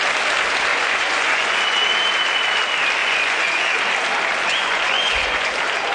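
Large theatre audience applauding steadily, with a high steady tone held over the clapping from about one and a half seconds in until nearly five and a half seconds in.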